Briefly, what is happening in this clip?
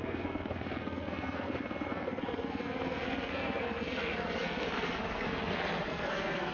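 Helicopter flying overhead, its rotor chopping steadily and rapidly.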